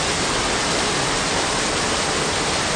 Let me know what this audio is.
Heavy rain in a backyard with people talking
Recorded from balcony of an old house in a city. Apart from the heavy rain you hear people talking from other balconies.
Recorded in Basel, Switzerland.
fieldrecording, soundscape, rain, weather, raindrop, ambiance, raining, ambient, atmosphere, field, ambience, recording, water, drip, wet, drops, field-recording, storm, dripping, raindrops, nature